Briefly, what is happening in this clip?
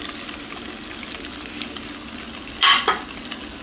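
Butter simmering in a steel pot as it clarifies into ghee: a faint, steady sizzle of fine bubbles, as the water cooks out and the butter turns transparent. A few sharp clicks stand out.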